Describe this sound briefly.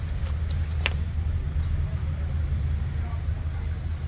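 A steady low rumble of outdoor background noise.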